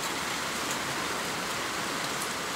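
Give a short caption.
Steady rain falling, an even hiss with a few faint scattered drop ticks.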